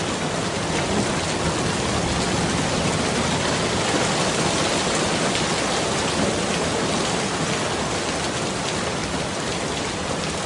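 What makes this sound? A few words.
rain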